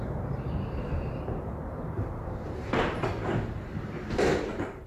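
Two sharp knocks about a second and a half apart over faint room noise.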